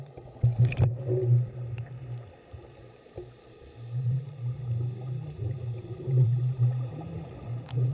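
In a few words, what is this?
underwater camera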